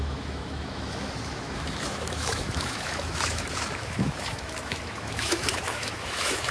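A small boat's engine drones low and steady while water splashes along the hull and wind buffets the microphone; the splashing grows from about two seconds in.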